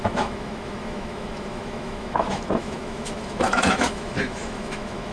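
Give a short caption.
Glass loaf pan handled and set down on a granite countertop: a few short knocks and clatters.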